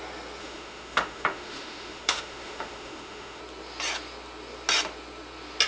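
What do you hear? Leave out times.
Metal spoon scraping and clinking against a metal frying pan while spreading mashed potato into a layer.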